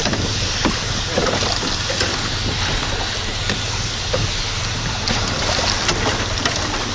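Fishing boat's engine running with a steady low hum, under wind on the microphone and sea noise, with a few light knocks.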